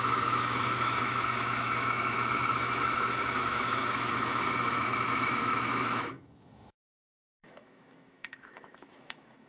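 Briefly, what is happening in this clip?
Eureka Mignon Libra espresso grinder with 55 mm burrs grinding an espresso dose into a portafilter.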